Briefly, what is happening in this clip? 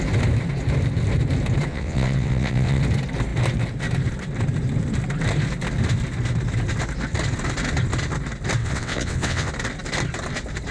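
Glider landing on a grass airfield and rolling out.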